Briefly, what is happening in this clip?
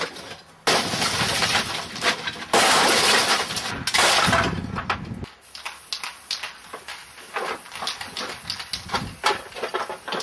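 Repeated crashing and breaking as brittle corrugated sheeting on a metal shelf is smashed, with pieces shattering and clattering down.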